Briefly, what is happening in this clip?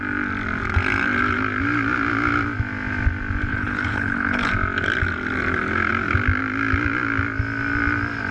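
Race quad's engine heard from a camera mounted on the machine, at race pace, its pitch rising and falling as the throttle and gears are worked.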